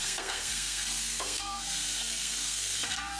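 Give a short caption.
Frying onions and tomatoes sizzling in a large aluminium pot as liquid is poured in and steams, with a metal spatula stirring and knocking against the pot a few times.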